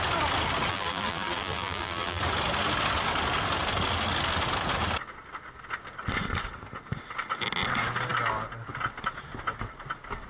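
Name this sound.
roller coaster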